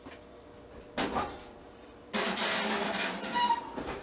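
An oven being loaded: a short scrape about a second in, then a longer metallic rattle and scrape as the paper and pan go onto the oven rack.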